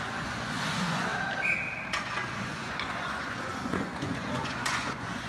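Ice hockey play: skates scraping on the ice and several sharp cracks of stick and puck, the loudest about one and a half seconds in, over the voices of spectators.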